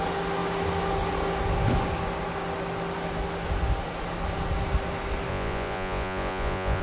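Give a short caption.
Steady machine hum: a constant hiss with a few unchanging low tones beneath it.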